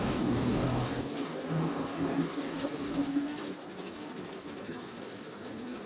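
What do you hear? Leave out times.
Spindle rotary veneer peeling machine running, its electric motors and drive giving a steady mechanical whirr with a strong low hum.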